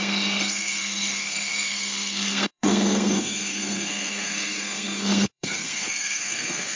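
Table saw ripping a wooden panel: the blade's steady hum under the loud hiss of the cut, broken off twice briefly.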